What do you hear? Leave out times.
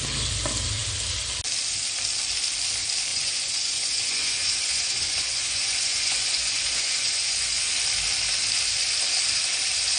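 Chicken skewers sizzling as they fry in hot oil in a nonstick pan.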